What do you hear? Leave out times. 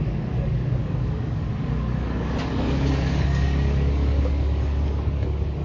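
A motor vehicle's engine runs close by with a steady low hum.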